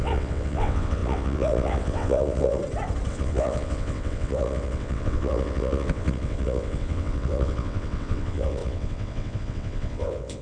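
A dog barking repeatedly, about once a second, over the low rumble of a moving motorcycle's engine and wind. The rumble drops away near the end.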